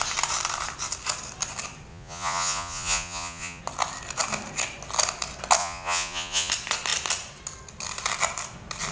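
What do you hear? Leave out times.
Knife blade scraping along a cuttlefish bone, rasping off chalky shavings in quick repeated strokes.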